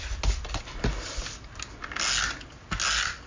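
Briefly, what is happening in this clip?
Cardstock being handled on a craft mat: small taps and rustles.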